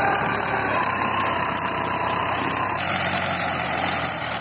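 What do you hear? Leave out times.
Mahindra 475 DI tractor's four-cylinder diesel engine running steadily while it pulls a trailer across a gravel riverbed.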